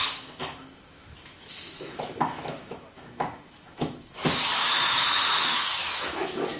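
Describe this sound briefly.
Cordless drill driving screws into the wall.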